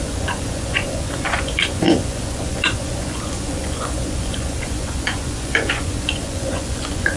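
Close-miked chewing of a mouthful of small anchovies: a scatter of faint crackles and clicks, with one louder crunch about two seconds in.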